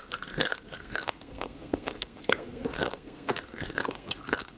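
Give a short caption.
Close-miked crunching and chewing of raw crab marinated in spicy red sauce, its soft shell cracking between the teeth in many quick crackles.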